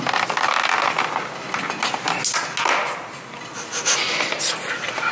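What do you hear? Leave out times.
Clear plastic dome lids being pried off takeout poke bowls: scattered clicks and plastic crinkling.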